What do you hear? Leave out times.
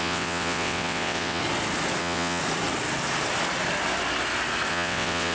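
Steady jet engine noise of an Airbus A320neo with CFM LEAP-1A engines landing and rolling out along the runway.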